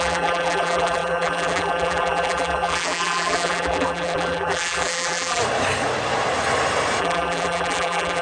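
Tatra 815 six-wheel trial truck's diesel engine running steadily under load, with three short sharp hisses: one at the start, one about two and a half seconds in and one about four and a half seconds in.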